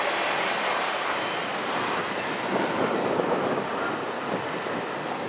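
Union Pacific double-stack container train rolling away on the track, the noise of its wheels and cars fading steadily as the end of the train recedes.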